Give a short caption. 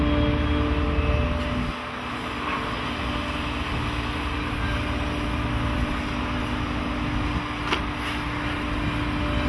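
Electric-driven hydraulics of a Sennebogen 870 Electro crawler material handler running with a steady hum over a low rumble.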